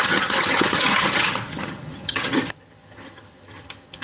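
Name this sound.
chip bag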